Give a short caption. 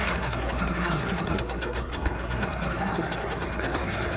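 Long-arm quilting machine running and stitching.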